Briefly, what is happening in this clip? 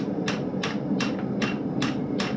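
Hand hammer striking a red-hot half-inch steel bar over the anvil horn to bend it into a ring.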